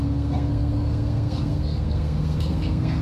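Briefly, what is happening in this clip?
Alexander Dennis Enviro 400 double-decker bus with Voith automatic gearbox, heard from on board, its engine working hard. The engine note rises slowly and steadily as the bus accelerates, over a constant low rumble.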